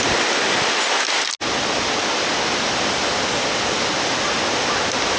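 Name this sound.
waterfall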